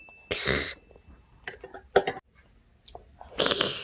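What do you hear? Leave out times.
A person eating with a metal spoon.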